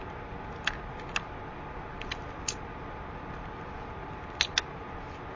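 Kitchen knife chopping Swiss chard on a cutting board: a few light, irregularly spaced knocks of the blade against the board, two in quick succession about four and a half seconds in, over a steady background hiss.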